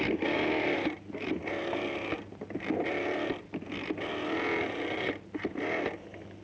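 Rotary telephone dial being turned and whirring back, several times in a row with short pauses between, as a number is dialed.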